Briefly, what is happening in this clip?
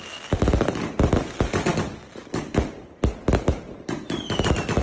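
Fireworks display: a rapid, continuous barrage of aerial shell bursts and crackling.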